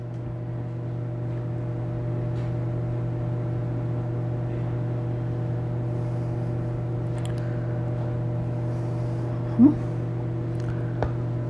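Microwave oven running with a steady electrical hum, a low buzz with overtones above it. There is a short light knock about nine and a half seconds in and a couple of small clicks near the end.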